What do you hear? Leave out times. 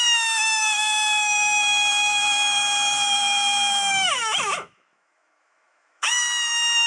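Power drill run in four bursts.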